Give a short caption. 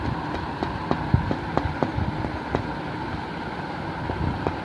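A bundle of cotton buds dabbing paint onto paper, making irregular soft taps over a steady background hum.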